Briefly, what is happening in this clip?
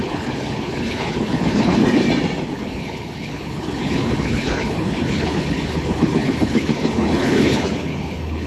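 Indian Railways express trains passing at high speed, the coaches rumbling and their wheels clattering over the rail joints.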